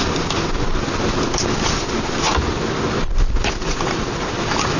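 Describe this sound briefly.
Plastic interior trim panels and clips being handled and clicked back into place, a scattered run of short clicks and knocks over a steady low rumble.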